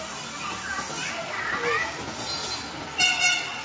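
A short, steady horn-like toot, about half a second long, comes near the end over faint background voices and noise.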